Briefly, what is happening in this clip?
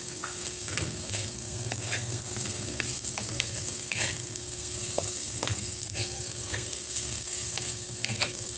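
Sliced carrot, onion and garlic sizzling steadily in a little oil in a wok as they are stir-fried, with frequent sharp clicks and scrapes of the stirring utensil against the pan.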